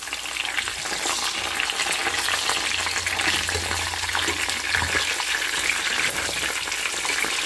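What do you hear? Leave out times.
Eggs frying in shallow oil in a skillet.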